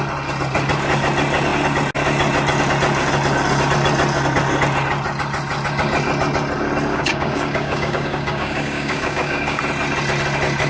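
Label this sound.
snowmobile engine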